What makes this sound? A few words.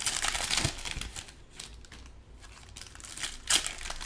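foil wrapper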